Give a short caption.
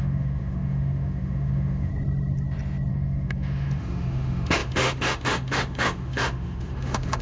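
A 6.2-litre V8 pickup engine and exhaust running with a steady, heavy low drone.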